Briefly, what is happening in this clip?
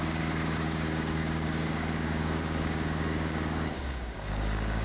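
John Deere 440A cable skidder's diesel engine working under load as it drags a hitch of logs through snow.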